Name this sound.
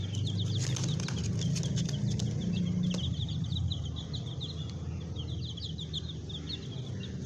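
chick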